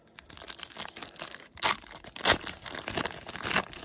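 Plastic wrapper of a 1992 Fleer football cello pack being torn open by hand, crinkling with several sharp rips, the loudest about halfway through.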